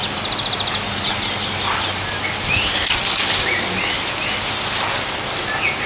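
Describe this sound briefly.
Cavalon puppies playing and scuffling on grass, with birds chirping in the background.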